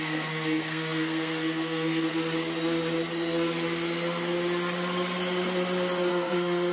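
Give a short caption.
DeWalt orbital sander running steadily with a 60-grit disc, sanding a metal band saw table top: an even motor hum with a few steady tones over the grinding of the abrasive.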